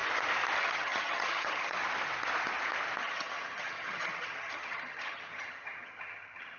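Audience applauding, with loud single claps standing out during the first three seconds, then thinning and dying away toward the end.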